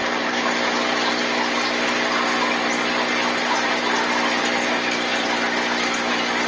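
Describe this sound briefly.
Steady rush of running water over a constant motor hum, like a small water pump running.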